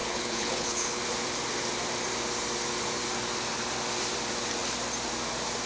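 Steady hiss and hum of a running ventilation fan, with a few low steady tones under it.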